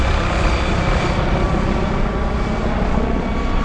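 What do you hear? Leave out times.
Aircraft flying over.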